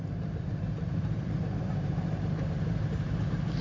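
Low, steady rumble of a motor vehicle engine running on the street, growing slightly louder toward the end.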